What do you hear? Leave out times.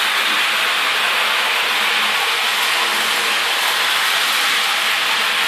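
HO-scale model train running steadily: the whir of its small electric motor and its wheels rolling on the rails, an even hiss-like sound that holds at one level throughout.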